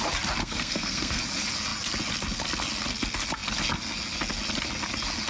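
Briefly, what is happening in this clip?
Canyon Spectral CF carbon mountain bike riding a rough dirt trail: tyres rolling over rocks and roots, with the chain and frame rattling over bumps and wind buffeting the microphone.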